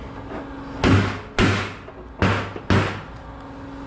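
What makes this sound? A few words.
hammer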